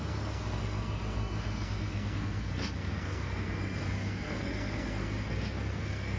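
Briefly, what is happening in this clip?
Heavy diesel engines of a backhoe and a mud-stuck vibroseis truck running steadily under load as the backhoe tows the truck by cable.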